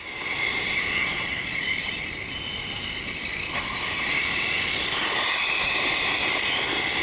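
Radio-controlled car driving over loose gravel on a dirt pile, its tyres scrabbling and kicking up gravel, loudest about three quarters of the way through. There is a brief dropout just at the start.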